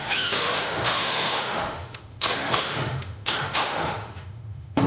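Cordless drill driving long roofing screws through metal roofing tin into wooden rafters: one long run of about a second and a half, then several short bursts.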